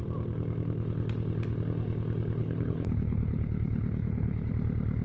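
A 2015 Subaru WRX STi's turbocharged flat-four idles through a titanium Tomei Expreme Ti cat-back exhaust with a steady, way-deep pulsing burble. A few light clicks sound in the first three seconds, and the idle note changes about three seconds in.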